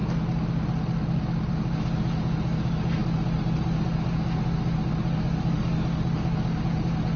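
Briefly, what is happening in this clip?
Idling truck engine as a steady low rumble throughout.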